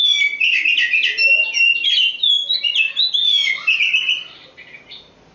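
Oriental magpie-robin (kacer) singing a loud, fast run of varied whistled notes, which breaks off about four and a half seconds in.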